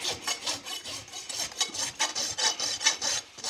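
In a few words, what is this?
hoof rasp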